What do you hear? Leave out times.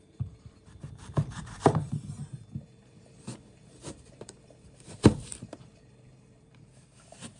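Kitchen knife slicing firm fruit on a wooden cutting board: irregular sharp knocks of the blade striking the board, some single and some in quick clusters.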